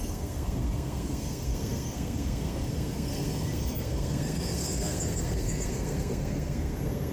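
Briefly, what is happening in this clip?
Steady low rumble of slow freeway traffic heard from inside a car, with a city bus running close alongside.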